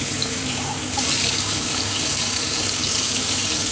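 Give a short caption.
Kitchen tap running, its stream splashing onto and into a ceramic mug in a stainless steel sink.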